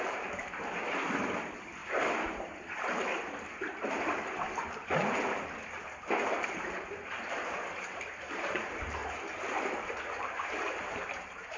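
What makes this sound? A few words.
wading footsteps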